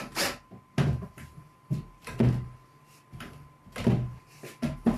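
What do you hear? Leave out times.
Irregular knocks and bumps from a melamine particleboard cabinet being worked on with a cordless drill-driver, in quick clusters with short gaps.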